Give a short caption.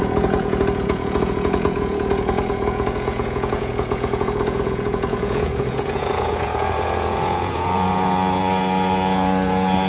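XPRO 50cc two-stroke mini pit bike engine running at a rough, steady idle.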